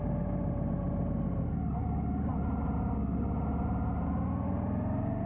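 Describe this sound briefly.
Honda XRV750 Africa Twin's V-twin engine under way, with wind rushing past the camera mount.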